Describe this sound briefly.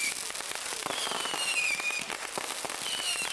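Fireworks going off without a break.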